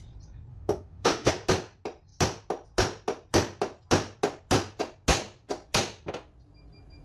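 A quick series of about eighteen sharp strikes, about three a second, on a metal truck starter motor part being worked on the bench. The strikes start about a second in and stop after about five and a half seconds.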